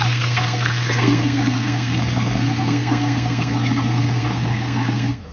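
Water running and splashing, with a steady low hum underneath. It cuts off abruptly about five seconds in, leaving only a faint muffled hiss.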